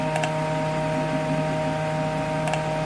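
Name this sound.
computer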